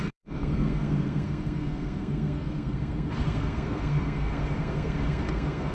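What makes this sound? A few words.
cutlery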